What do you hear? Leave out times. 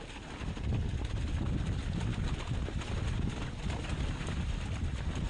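Mountain bike descending a rough, muddy trail at speed: wind buffeting the microphone over the rolling of the knobbly tyres, with frequent rattles and knocks from the bike over bumps.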